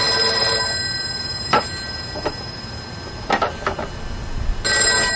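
The bell ringer of a 1941 Western Electric 302 rotary-dial telephone ringing for an incoming call. One ring dies away about half a second in, a few sharp clicks follow, and a brief second ring comes near the end.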